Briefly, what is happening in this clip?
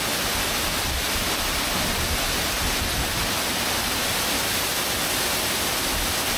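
Waterfall inside a cave, swollen with heavy rain, pouring into a rock pool.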